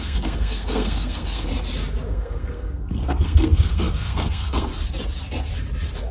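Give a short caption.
Rubber-gloved hand scrubbing a painted baseboard by hand: a scratchy rubbing sound that runs nearly throughout, broken by several short pauses.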